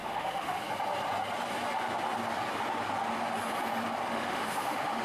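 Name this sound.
train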